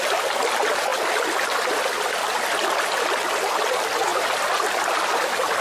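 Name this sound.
flamingo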